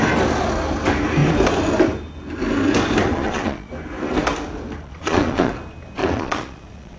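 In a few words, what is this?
RC car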